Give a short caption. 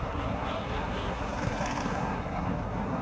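A Honda motorcycle's engine running steadily while riding through busy city traffic, with the noise of surrounding cars, vans and motorbikes.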